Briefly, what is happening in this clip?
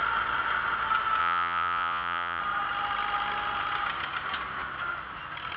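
Antique farm tractor engine running steadily on the road, heard from the tractor itself, with a high steady whine over it that wavers slightly in pitch.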